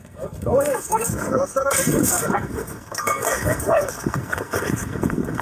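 Indistinct raised voices, then the knocks, shuffling and rustle of a scuffle as several officers seize a woman who struggles against them. The voices start about half a second in, and the scuffle noises thicken from about one and a half seconds in.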